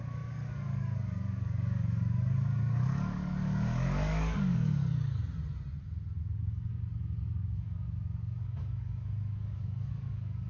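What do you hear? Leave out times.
Kawasaki KRX side-by-side's engine running at low revs.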